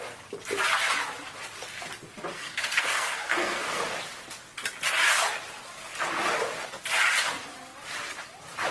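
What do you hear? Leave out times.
Wet concrete tipped from buckets into a ground-beam formwork and worked with a shovel.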